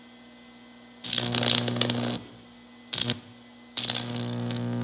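Carbon arc struck between two carbon rods fed by a MIG welder at full power: a loud buzzing crackle for about a second, a brief spark just after three seconds, then the arc held and buzzing steadily near the end. Before the first strike only a steady low hum.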